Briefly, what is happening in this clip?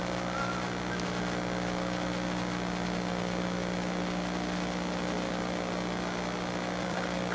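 Steady electrical mains hum on the eagle nest camera's audio feed: several low steady tones at an even level.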